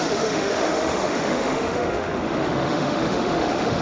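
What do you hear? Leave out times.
Steady, even din of a busy exhibition hall, with no distinct events standing out.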